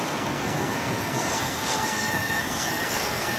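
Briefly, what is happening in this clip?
Jet airliner's engines at takeoff power on the takeoff roll.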